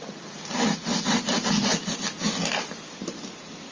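A knife sawing through hard, freezer-chilled kebabs on a plastic cutting board: quick back-and-forth rasping strokes for about two seconds, stopping about three seconds in.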